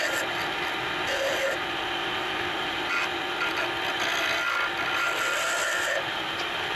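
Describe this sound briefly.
Wood lathe spinning a purpleheart pen blank while a hand-held turning tool cuts it, giving a rasping sound of the cut, sped up to double speed.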